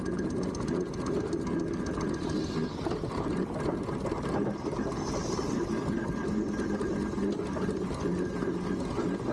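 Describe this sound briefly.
Steam traction engine running steadily on the move: a dense, rapid mechanical ticking over a steady hum.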